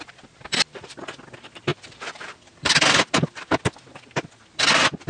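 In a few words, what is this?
impact driver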